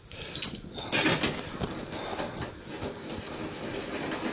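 A hand ratchet clicking in short quick strokes as 12 mm bolts are run in, with a sharper metallic click about a second in.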